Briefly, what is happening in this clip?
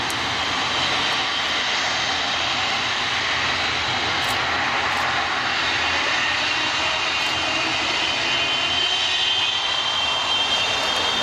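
Airliner engines running loud and continuous.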